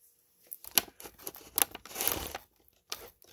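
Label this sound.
handling noise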